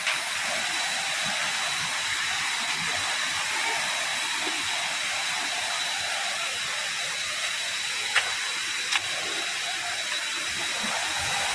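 Small waterfall cascade rushing steadily over boulders into a pool, with a thin steady high tone over it and a couple of sharp clicks about eight and nine seconds in.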